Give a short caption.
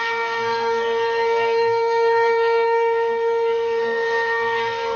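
American Signal RM-127 rotating outdoor warning siren sounding a steady alert tone, one unchanging pitch. Its loudness swells and fades slowly as the siren head turns.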